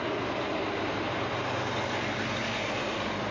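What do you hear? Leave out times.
Steady city street traffic noise.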